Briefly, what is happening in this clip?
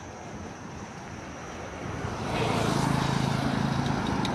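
A motorcycle engine running close by.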